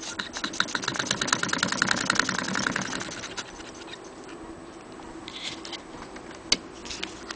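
Antique Willcox & Gibbs hand-crank chain-stitch sewing machine stitching through leather: a rapid, even clicking that builds up and then dies away about three seconds in. After it come a few scattered clicks and rustles.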